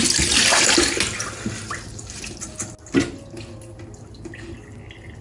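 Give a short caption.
Water rushing and splashing as soaked glutinous rice is rinsed and drained in a metal mesh strainer over a stainless steel bowl in a sink.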